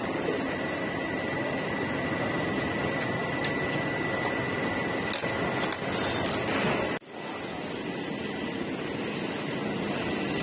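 Steady background noise of a street-food stall, with a constant high whine and a few light clicks. The sound drops out briefly about seven seconds in, then carries on without the whine.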